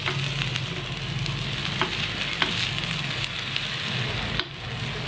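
Oil sizzling steadily around paniyaram frying in a kuzhi paniyaram pan, over a low steady hum. A few short clicks of a metal spoon against the pan come as the paniyaram are turned over.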